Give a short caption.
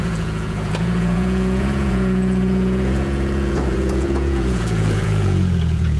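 Nissan Hardbody pickup: a few knocks and clicks from the cab.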